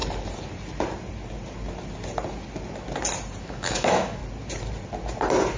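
A small cardboard product box handled and picked at to open it: scattered scrapes and taps of fingers on the card, the loudest about three and a half seconds in and again about five seconds in.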